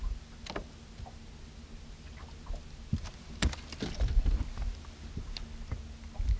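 Low rumble of water and wind around a fishing boat with a steady low hum, and a few sharp clicks and knocks on the boat, the loudest about three to four seconds in.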